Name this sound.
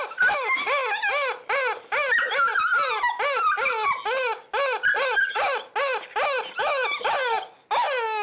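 squeaky toy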